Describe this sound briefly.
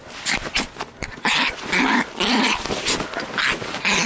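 A Chihuahua growling and snarling in many short, repeated bursts as it goes after a hand.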